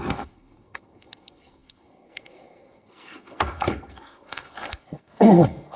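Blowtorch flame rushing against the steel tube retort for about a second, then cutting off abruptly. After a near-silent stretch come faint ticks, a clunk about three and a half seconds in, and a louder thump with a falling tone about five and a half seconds in.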